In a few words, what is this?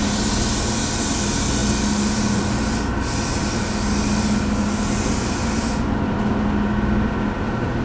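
spray paint can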